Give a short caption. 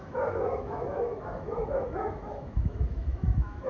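Dog barking repeatedly.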